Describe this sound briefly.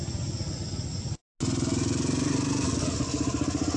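A steady high-pitched insect drone.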